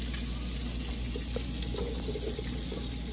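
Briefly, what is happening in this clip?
Butter melting and onion slices sizzling steadily in a pan on an electric burner.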